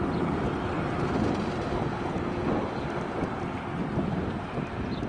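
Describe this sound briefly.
A tram approaching and passing close by.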